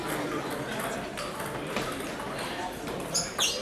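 Table tennis rally: the celluloid ball clicks off the paddles and table several times over a murmuring crowd. A sharp, high squeak falls in pitch near the end.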